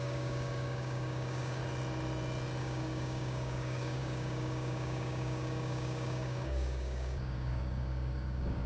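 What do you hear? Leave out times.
John Deere 85G compact excavator's diesel engine running steadily with its hydraulics under load, holding a 3,600 lb concrete block at the machine's tipping point.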